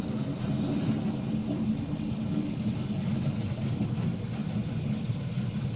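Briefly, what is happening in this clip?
Romney, Hythe & Dymchurch Railway 15-inch-gauge steam locomotive No. 9 being turned on a turntable.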